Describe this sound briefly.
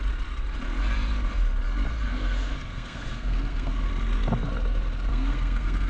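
Enduro dirt bike engines revving up and down repeatedly while riding rough off-road track, with a steady low rumble and scattered clattering knocks.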